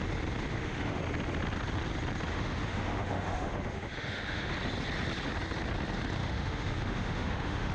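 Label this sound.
kart engine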